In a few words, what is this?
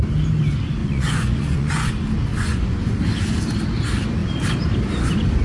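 dog brush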